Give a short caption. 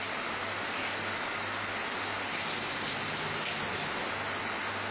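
Steady rushing noise of a commercial kitchen's ventilation, with scattered clicks and knocks of utensils and dishes.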